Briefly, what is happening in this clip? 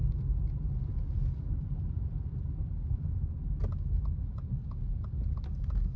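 Car cabin road noise while driving on a rain-wet road: a steady low rumble of engine and tyres.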